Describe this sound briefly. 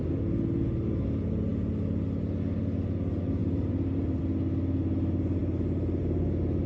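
Train engine running up to power as the train pulls away.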